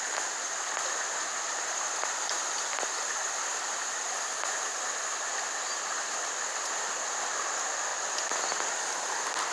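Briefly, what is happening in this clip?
A steady, high insect chorus.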